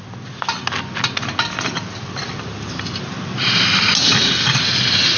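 A spark gas lighter clicks several times at a small LPG cylinder stove's burner, then the gas catches a little past halfway and the burner flame runs with a steady hiss.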